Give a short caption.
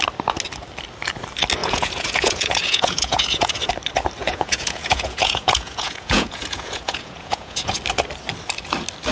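Dogs eating horse-meat kibble from wooden bowls right at a microphone: quick irregular crunching, lapping and licking clicks, with now and then a muffled knock of a muzzle against the bowl.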